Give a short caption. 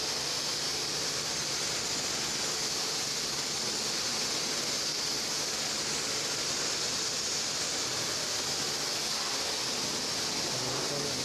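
High-pressure water spray from a car-wash pressure-washer gun, a steady loud hiss as the jet is played over a car's body.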